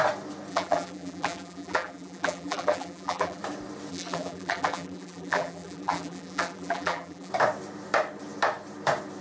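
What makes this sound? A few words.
scissors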